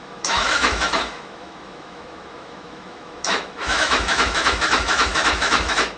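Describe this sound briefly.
Rebuilt Yamaha Raptor 660 single-cylinder engine (686 big-bore) cranking over on its electric starter in three separate tries.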